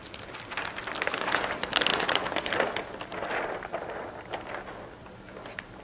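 A large sheet of thin Kitakata paper rustling and crackling as it is handled and lifted with both hands, swelling to a dense crackle about two seconds in, then fading to a few scattered crinkles.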